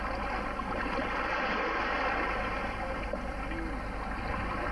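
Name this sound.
waves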